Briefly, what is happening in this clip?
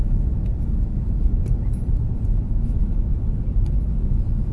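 Steady low rumble of an airliner's engines and airflow, heard from inside the passenger cabin during the descent to land.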